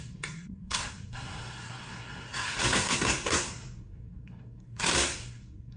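Cordless DeWalt impact driver tightening the screw of a stove pipe's wall-bracket clamp into a nut held with pliers. It runs steadily for about two seconds, then hammers in a quick cluster of impacts about two and a half seconds in, with one more short burst near the end.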